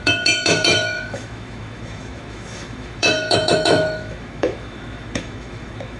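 Metal tablespoon tapping against a glass measuring cup, ringing clinks as spoonfuls of cornstarch are knocked into it: a quick run of five or six clinks about half a second in, another run near the middle, then a couple of single taps.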